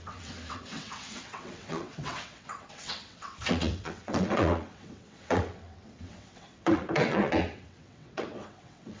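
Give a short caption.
A young child cutting paper with scissors at a plastic play desk: irregular snips, paper rustling and light knocks.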